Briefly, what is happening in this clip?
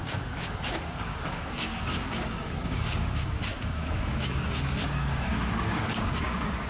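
Cleaver blade striking and slicing through a young green coconut's husk against a wooden chopping block.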